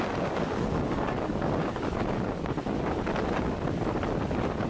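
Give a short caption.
Steady roar of the American Falls pounding onto the rocks, heard from a tour boat, mixed with the rush of river water and wind buffeting the microphone.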